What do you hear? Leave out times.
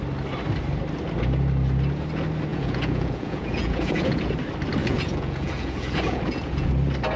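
Off-road 4x4's engine running at low speed and revving up and down in short surges while crawling over rock, with several sharp knocks along the way.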